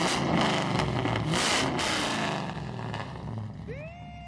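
LS V8 engine of a Nissan 240SX revved hard through its exhaust: the throttle blip hits at once and the revs die back over the next three seconds. Near the end comes a long meow-like cry that rises, holds and falls.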